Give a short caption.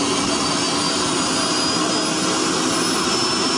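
Small turbine jet engines of a large radio-controlled SR-71 model running: a steady rushing with a high whine that holds.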